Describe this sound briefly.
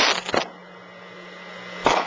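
"All Tricked Out" consumer aerial firework firing a long series of shots.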